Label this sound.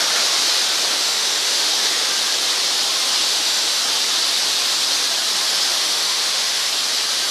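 water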